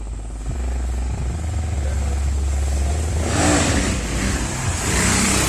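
Dirt bike engine approaching and passing close by, growing louder, with loud swells about three and a half seconds in and again around five and a half seconds in as it goes past.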